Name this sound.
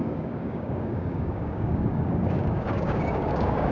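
traffic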